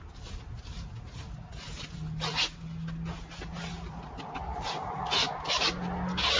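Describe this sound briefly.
A rake being dragged through cut grass clippings.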